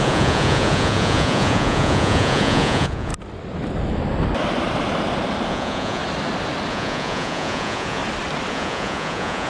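Rushing water of a mountain river, a loud steady hiss of noise. About three seconds in it drops away for a moment, then returns slightly quieter and steady.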